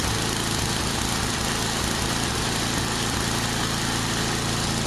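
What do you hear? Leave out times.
A snowblower's 10 hp Tecumseh engine.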